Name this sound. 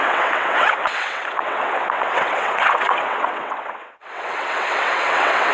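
ocean waves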